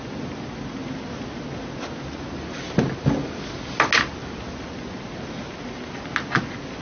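A pen being handled and set down on a paper pad on a wooden desk: a couple of light knocks about two and a half seconds in, sharp clicks a second later, then two more quick clicks and a faint one near the end.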